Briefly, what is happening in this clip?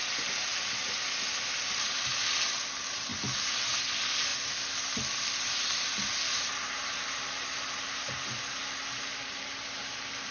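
Scattered light clicks and taps.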